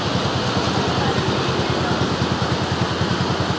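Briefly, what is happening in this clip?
Steady road traffic noise from cars, pickups and motorcycles on a city street, with a low fluttering rumble throughout.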